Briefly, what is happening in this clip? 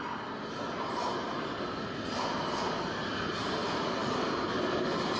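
R160A-2/R160B subway train pulling into an underground station.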